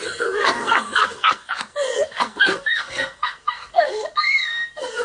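Young women laughing, with a short high-pitched squeal about four and a half seconds in.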